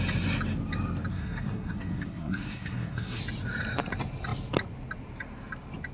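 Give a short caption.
Cabin noise inside a Vauxhall Vectra taxi on the move: a steady low engine and road rumble.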